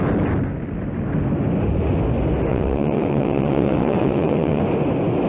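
Atlas-Centaur rocket exploding in flight: a deep rumble that drops off under half a second in, then a steady rushing roar of the blast and fire.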